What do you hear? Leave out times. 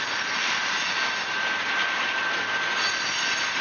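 Freight train of tank cars rolling steadily past, wheels clattering over the rails, with a steady high-pitched squeal held throughout.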